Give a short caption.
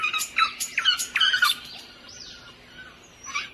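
Small birds chirping in quick runs of high, sharp notes.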